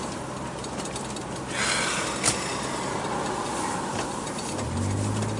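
Car engine running with road noise, a steady low hum. A brief rush of noise comes about one and a half seconds in, and a louder, deeper engine hum starts near the end.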